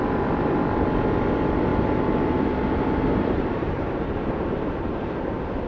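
Motorcycle riding at highway speed as heard from a helmet-mounted microphone: steady wind rush, muffled by a latex glove over the mic, during a head check, over the steady hum of the bike's engine. The engine's tone fades after about four seconds, leaving mostly wind.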